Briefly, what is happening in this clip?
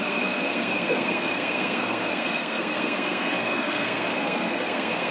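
High-speed stretch film production line running: a steady machine din with a constant high whine.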